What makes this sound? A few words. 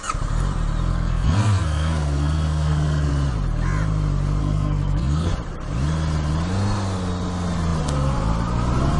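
motorcycle engine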